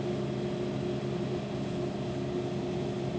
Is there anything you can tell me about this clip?
Standby hum of a vending machine